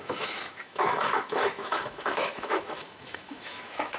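A series of short knocks and clicks from plastic containers and the still being handled on a wooden kitchen worktop.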